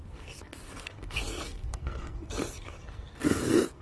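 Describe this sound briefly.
People eating noodles in broth and kimchi: irregular short slurps of thin noodles and chewing.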